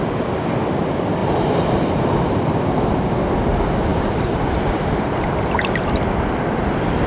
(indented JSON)
{
  "title": "Point Reyes, Drakes beach, Bay Area, California",
  "date": "2010-04-13 05:33:00",
  "description": "creek rushing through a beach and running straight into waves of Pacific",
  "latitude": "38.02",
  "longitude": "-122.97",
  "altitude": "35",
  "timezone": "US/Pacific"
}